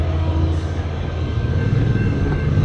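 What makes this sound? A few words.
train horn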